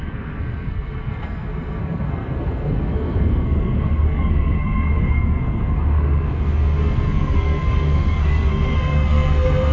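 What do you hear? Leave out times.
GWR Class 800 train (800 316) moving along the platform close by, a continuous rumble with steady hum tones.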